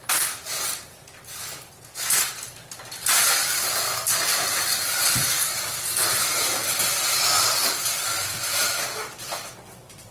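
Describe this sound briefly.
Inline roller hockey skate wheels rolling and scraping on a concrete floor, with a folding metal walker's legs and wheels knocking and clattering as it is pushed along. Long stretches of steady rolling noise alternate with sharp clacks.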